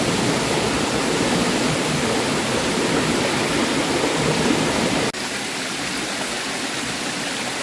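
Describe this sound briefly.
Steady rush of running stream water.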